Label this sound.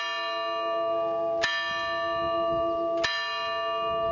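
church bell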